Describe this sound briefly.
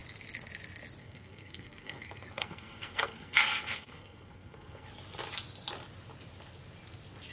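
Pop Rocks candy crackling in the mouth: scattered sharp pops and snaps at irregular times, with wet mouth sounds.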